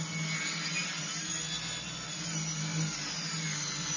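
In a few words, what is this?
table saw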